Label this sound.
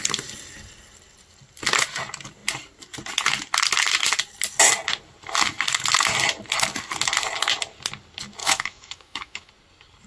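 foil packet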